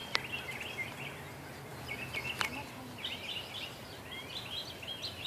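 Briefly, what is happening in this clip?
Small birds chirping in quick repeated trills, over a steady low hum, with a couple of sharp clicks early on.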